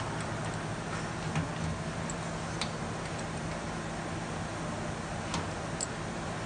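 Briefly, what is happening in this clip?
A handful of light, irregular metallic clicks from a wrench working the take-up bolts and threaded rod on the conveyor's steel frame, as the take-up bearing is loosened to slacken the elevator chain. A steady low hum runs underneath.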